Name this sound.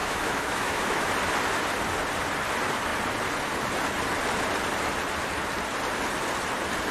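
rain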